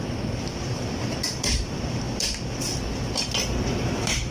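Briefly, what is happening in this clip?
Heavy meat cleaver chopping a skinned cow's head on a wooden chopping stump.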